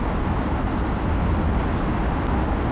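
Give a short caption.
Steady urban traffic rumble, an even, continuous noise with no distinct events, heard from an open elevated platform.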